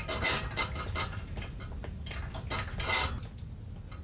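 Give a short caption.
Metal spoon scraping and clinking against a titanium camp pot as thick stew is spooned out of a silicone bag into it.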